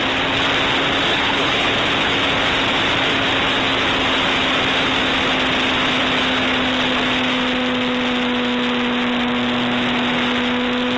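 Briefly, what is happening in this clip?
Electric motor and propeller of a Parkzone T-28 Trojan RC plane in flight, a steady drone at one pitch, buried in loud wind rush over the plane-mounted camera's microphone.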